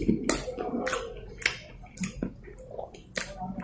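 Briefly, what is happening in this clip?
Close-up chewing of a mouthful of chicken cheese burger.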